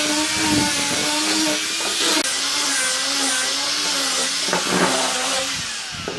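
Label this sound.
power tool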